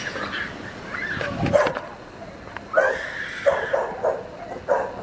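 A dog barking: a few scattered yips, then a quick run of about five short barks in the second half.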